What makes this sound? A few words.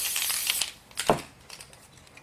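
water spray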